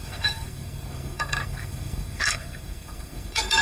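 Sparse light metal clicks as a tool works at a connecting-rod cap on a Mazda MZR 2.3L turbo engine's crankshaft, then a quick cluster of ringing metal clinks near the end as the cap comes loose.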